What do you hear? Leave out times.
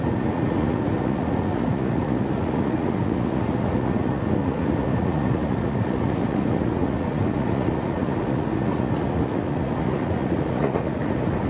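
Meitetsu 1200 series electric train running steadily at speed, heard from on board.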